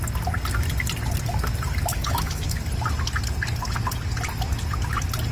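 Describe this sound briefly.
Water trickling and dripping, with many small irregular ticks over a steady low rumble.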